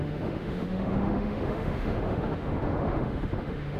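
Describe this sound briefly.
Car engine and tyre noise from a vehicle driving in highway traffic, the engine note rising and falling as it speeds up and eases off, with wind rushing over the microphone.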